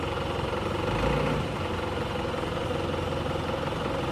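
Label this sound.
forklift engine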